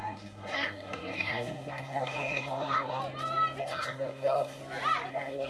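Children's voices calling and shouting across a ball field, mixed with crowd chatter, over a steady low hum that steps up slightly in pitch about one and a half seconds in.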